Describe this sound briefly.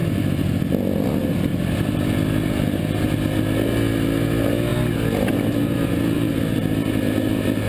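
Four-stroke single-cylinder Yamaha trail dirt bike engine running while riding along a dirt trail. Its pitch rises and falls several times as the throttle is worked and the gears change.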